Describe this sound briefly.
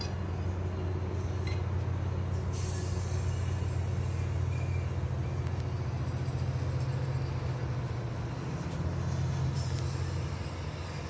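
Amtrak diesel locomotive running with a steady low rumble as the train pulls out of the station.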